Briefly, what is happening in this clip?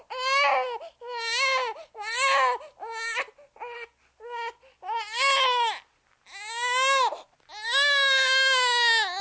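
Infant crying: a string of cries, each rising and falling in pitch, broken by short catches of breath.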